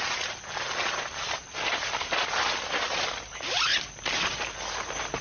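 Tent door zipper being drawn open in several rasping pulls, with the tent's nylon fabric rustling.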